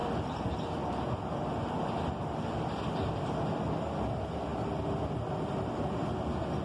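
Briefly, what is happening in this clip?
Inside a moving city bus: steady engine and road noise while it travels at speed. A faint whine slowly falls in pitch in the latter half.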